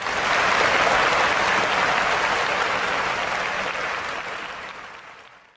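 Applause, a dense even clapping that sets in just after the start and fades out steadily over about six seconds.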